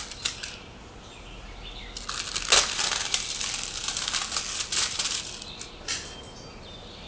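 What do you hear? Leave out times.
Plastic oven-baking bags crinkling and rustling in long spells.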